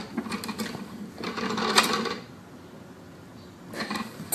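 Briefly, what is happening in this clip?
Wooden abacus beads on a toddler's activity cube clacking as they are slid along their wires, in quick irregular runs of clicks, while a toddler sings short repeated syllables.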